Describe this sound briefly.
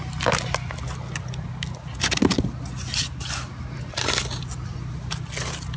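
A hand brushing and scraping sawdust off the freshly sawn end grain of a log: scattered scraping and crackling.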